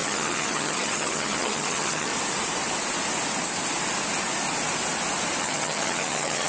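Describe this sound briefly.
Torrential rain pouring down steadily, splashing into the standing water of a flooded dirt courtyard, an even, unbroken hiss.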